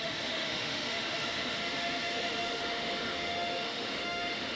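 Steady machinery hum with a constant whine above it, unchanging throughout.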